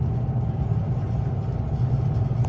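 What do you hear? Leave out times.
2000 Bard 3-ton wall-hung heat pump running steadily in cool mode: a steady low compressor and fan hum.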